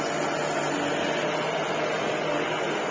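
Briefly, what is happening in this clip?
Diesel engines of a JCB 3DX backhoe loader and a Sonalika tractor running steadily, with a few faint knocks as the backhoe works.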